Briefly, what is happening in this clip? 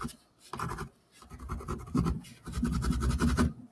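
Pencil scratching across cardboard in quick back-and-forth shading strokes, coming in irregular bursts with short pauses between them.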